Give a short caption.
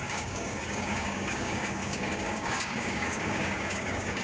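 Vegetable washing line's conveyor running: a steady motor hum under a haze of noise.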